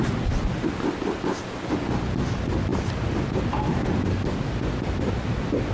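Mechanical pencil scratching very faintly on sketchbook paper in short, irregular strokes.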